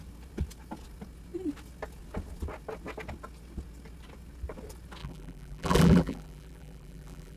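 Light clicks and taps of a utensil scraping cut cabbage and tofu off a plastic cutting board into a pot. About six seconds in there is one brief, loud noise.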